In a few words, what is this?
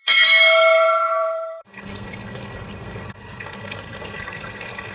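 tap water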